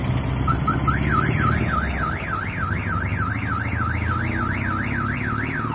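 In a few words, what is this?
motorcycle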